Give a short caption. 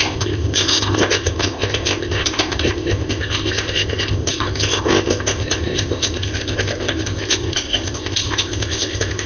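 Chopsticks clicking and scraping against a ceramic bowl of braised stew as food is picked out, in short irregular clicks, over a steady low hum.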